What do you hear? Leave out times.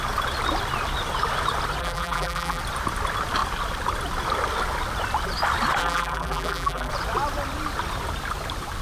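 Steady rush and trickle of river water over a stony bank, broken by a few short sharp knocks or clicks.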